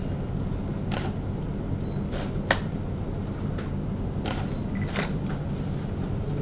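Camera shutters clicking several times in quick, separate shots, the sharpest about two and a half seconds in, over a steady low room hum.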